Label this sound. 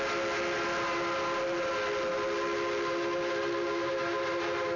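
steam whistle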